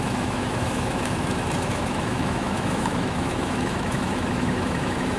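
Concrete mixer truck's diesel engine running steadily with a low hum, driving the turning drum as concrete is let down the chute.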